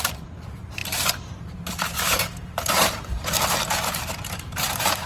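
Aluminium foil liner crinkling and crumpling as it is pulled and balled up out of a turkey fryer's drip tray, in a series of short rustling bursts.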